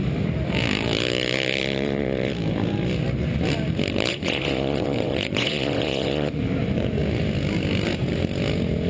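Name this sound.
ATV engine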